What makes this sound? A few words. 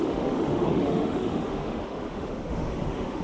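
ocean surf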